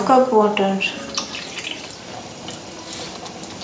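A voice briefly at the start, then soft drips and plops from a pan of masala gravy as more is spooned into it from a cup.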